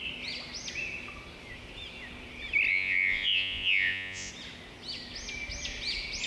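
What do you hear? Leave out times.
Small birds chirping and twittering in bouts of quick, high notes, with a faint steady low hum underneath.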